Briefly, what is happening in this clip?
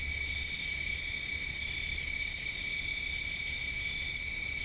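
Steady night chorus of calling insects.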